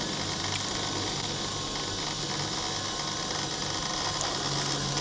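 Battery-powered DC motor driving a YK CR 100 centrifugal water pump, running at a steady whir with a low hum.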